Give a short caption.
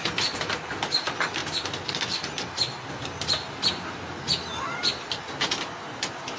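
Small birds chirping in short, repeated notes, with scattered light clicks and taps among them.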